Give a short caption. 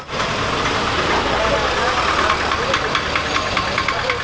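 Busy street ambience: vehicle engines running and a crowd's voices.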